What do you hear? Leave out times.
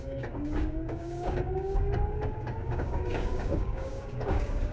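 Seibu 2000 series electric train starting off, heard from inside the car above the line breaker.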